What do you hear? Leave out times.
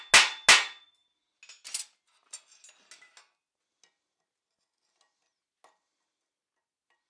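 Blacksmith's hammer striking hot steel on an anvil: short groups of light, ringing taps.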